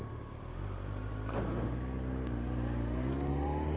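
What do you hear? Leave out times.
Kawasaki ZZR1400's inline-four engine pulling away after a slow full-lock turn.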